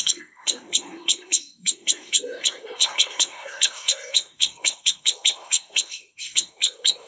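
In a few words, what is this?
songbird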